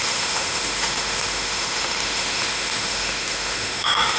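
Chopped onions sizzling steadily in hot coconut oil in a frying pan, as they begin to fry, with a brief louder crackle about four seconds in.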